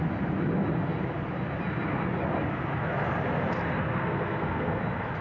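Boeing 777-300ER's GE90 turbofan engines on final approach with the landing gear down, heard from the ground as a steady jet rumble.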